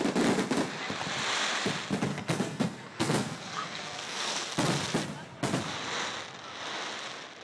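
Aerial fireworks bursting: a dense crackle of glittering stars runs throughout, broken by several sharp bangs in the middle, and it dies down near the end.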